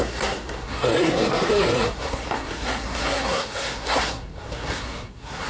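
A Canada Goose Rossclair down parka rustling and rubbing as the wearer handles its zipper front and turns. The fabric noise is loudest between about one and two seconds in.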